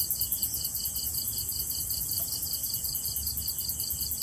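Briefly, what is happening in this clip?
Night insect chorus of crickets trilling in fast, even pulses, steady and high-pitched.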